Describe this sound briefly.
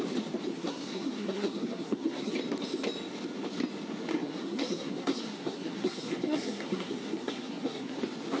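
Passenger train coaches running along the track, heard from the coach doorway: a steady rumble of steel wheels on rail, broken by frequent clicks and clacks as the wheels pass over rail joints.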